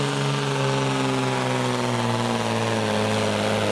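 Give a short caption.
DAF 95 pulling truck's diesel engine at full power dragging a weight-transfer sled, its note sinking slowly as the sled's load builds.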